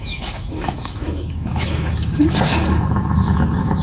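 A vinyl record being set down and pressed onto a lazy Susan, with one sharp knock about two and a half seconds in, over a low steady hum and a few faint high chirps.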